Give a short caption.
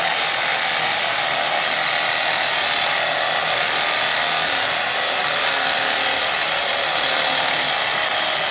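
Electric carving knife running as its reciprocating blades saw through thick mattress foam.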